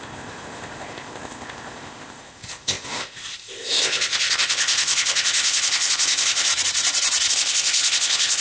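Hand sanding a knife with a sheet of sandpaper: quick, rhythmic back-and-forth rubbing strokes that start about four seconds in, after a quieter stretch.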